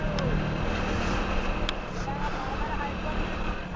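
Steady rumble of a road vehicle on the move, with a low steady hum under a noisy haze and two sharp clicks, the first about half a second in and the second near the middle. Faint voices in the background.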